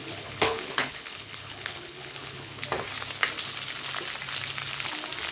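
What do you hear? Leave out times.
Ivy gourd sizzling steadily as it fries in hot oil in a metal kadai, stirred with a spatula that clacks against the pan a few times.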